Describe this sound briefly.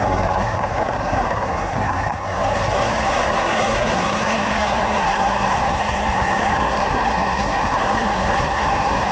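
Kawasaki Zephyr's air-cooled inline-four engine under way through bends, its pitch rising and falling with throttle and gear changes, with wind rushing over the microphone.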